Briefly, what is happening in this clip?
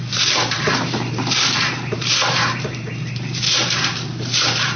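Chef's knife chopping fresh cilantro on a wooden cutting board.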